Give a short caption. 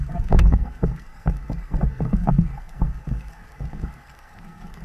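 Underwater sound picked up by an action camera during a spearfishing dive: water sloshing and rushing around the camera housing in irregular surges as the diver swims, with scattered clicks and knocks from handling the gear.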